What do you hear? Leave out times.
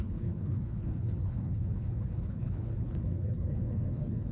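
Steady low rumble and hum inside a parked airliner's cabin during boarding, with the air conditioning running, faint passenger chatter and a few small clicks.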